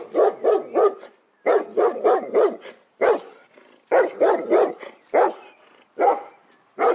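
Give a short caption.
A dog barking over and over, in quick runs of several barks with short pauses between.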